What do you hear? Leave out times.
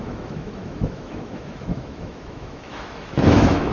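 Thunder rumbling over steady rain.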